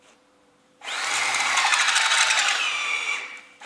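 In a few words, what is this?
electric drill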